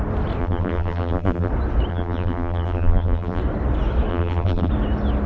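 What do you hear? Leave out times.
Wind rumbling on the microphone over water lapping against an inflatable boat's hull, with a steady low hum running underneath.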